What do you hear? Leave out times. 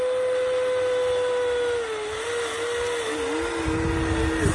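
A Huina RC excavator's small electric motors and gearboxes whine steadily as the boom, arm and turntable move.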